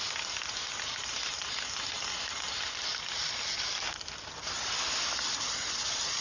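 Aerosol spray-paint can hissing steadily as it sprays. The spray stops briefly about four seconds in, then starts again.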